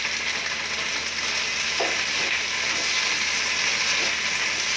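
Paneer, capsicum and onion sizzling in a hot pan while being stirred with a wooden spatula, with a few short scrapes of the spatula against the pan about two seconds in.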